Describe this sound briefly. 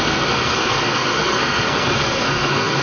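Steady in-flight cockpit noise of a MiG-29 fighter: its twin Klimov RD-33 turbofans and the rushing airflow make a loud, even hiss with a few faint steady tones inside.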